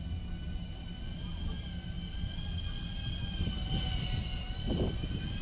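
FPV drone's propellers whining steadily at a high pitch, the pitch drifting slightly up and down as it flies, over a low rumble.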